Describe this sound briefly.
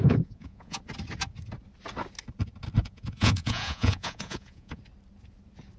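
Handling noises from work on a ducted air-conditioner's sheet-metal indoor unit: scattered clicks, scrapes and knocks.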